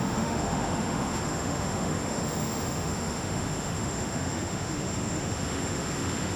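Forest ambience: a continuous high-pitched insect drone over a steady low hiss.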